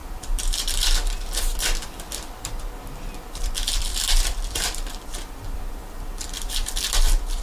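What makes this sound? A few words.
card pack wrapper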